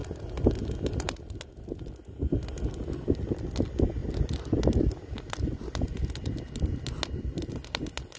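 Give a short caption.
Wood fire crackling, with sharp irregular pops and snaps over a low, uneven rumble.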